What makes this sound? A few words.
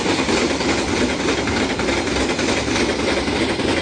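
freight train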